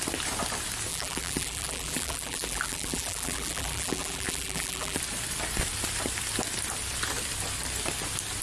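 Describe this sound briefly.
Steady rainfall: an even hiss with many individual drops ticking close by, a few louder ones standing out.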